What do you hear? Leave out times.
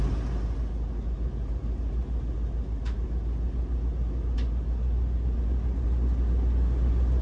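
Engine and road noise heard inside a moving car.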